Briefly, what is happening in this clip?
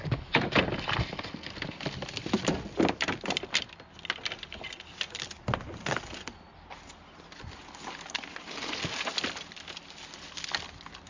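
Scrap and debris being rummaged through and shifted in a dumpster.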